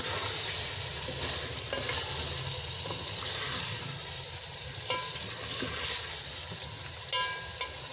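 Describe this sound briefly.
Meat, tomatoes and green chillies sizzling in hot oil in a metal pot while a spoon stirs them, with scattered scrapes and short metallic clinks against the pot.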